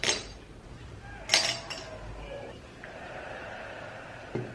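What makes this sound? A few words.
cutlery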